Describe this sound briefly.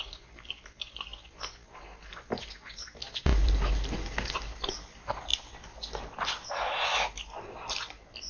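Close-miked eating sounds: chewing of rice and curry eaten by hand, with many short wet mouth clicks and smacks.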